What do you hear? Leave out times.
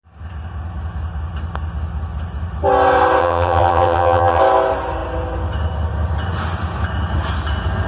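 Diesel locomotive rumbling as it approaches, sounding its multi-note air horn.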